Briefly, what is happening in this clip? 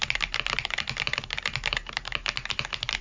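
Fast touch-typing on an Aula F87 Pro mechanical keyboard with stock LEOBOG GrayWood V4 linear switches, PBT keycaps and a PC plate, heard through a dynamic microphone.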